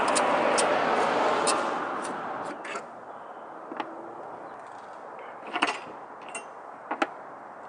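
A passing car's noise fades away over the first three seconds. Scattered small clicks and ticks of a screwdriver and screws run throughout, as screws are taken out of a tail light.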